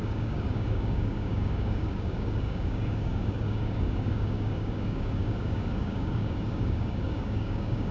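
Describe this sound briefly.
Steady, low engine hum of an idling vehicle.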